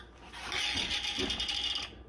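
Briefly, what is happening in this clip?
Sweet relish being scraped out of a glass jar with a utensil: a clink.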